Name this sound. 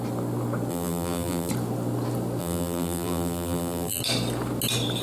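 cutlery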